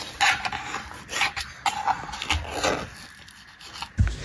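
Kitchen knife scraping against a steel plate as pieces of soft barfi are cut and lifted out: a series of short, faint scrapes, with a dull bump near the end.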